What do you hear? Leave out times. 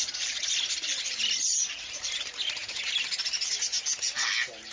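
A flock of caged budgerigars chattering continuously in high, busy warbles and chirps.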